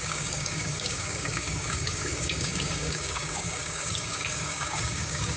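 Kitchen faucet running steadily into a stainless steel sink, the stream splashing over a steam boiler pigtail siphon being rinsed under it.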